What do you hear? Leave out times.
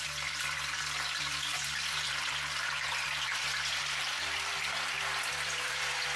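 Cubes of tofu tipped into hot oil in a nonstick pot: a loud sizzle starts at once as they hit the oil and carries on as steady frying while they are stirred with a wooden spatula.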